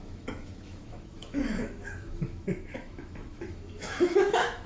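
Men laughing, with a loud burst of laughter about four seconds in and a shorter laugh earlier, and a few light clicks between.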